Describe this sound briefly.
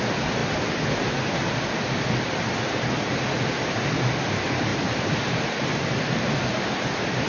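Steady, even rushing noise, like running water, unchanging throughout.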